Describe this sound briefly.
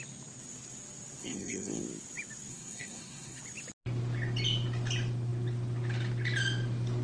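Ducklings peeping softly, a scatter of short, high peeps, with a couple of soft, muffled low sounds among them.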